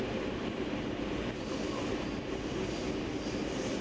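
Passenger train running at speed, heard from inside the carriage: a steady rumble with a faint low hum.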